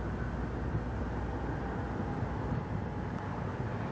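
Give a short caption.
CN diesel-electric freight locomotives approaching slowly at the head of a freight train, engines rumbling steadily and growing louder as they draw near, with wheel-on-rail noise and a few sharp clanks.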